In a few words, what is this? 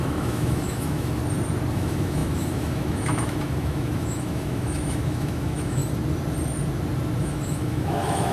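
cleaver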